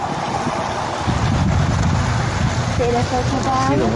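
Wind buffeting the phone's microphone: an uneven low rumble that starts about a second in and grows, with a faint voice near the end.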